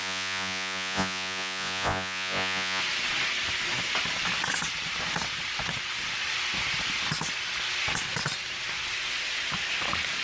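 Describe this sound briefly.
Chicken frying in a pan: a steady sizzle, broken by scattered sharp clicks and knocks.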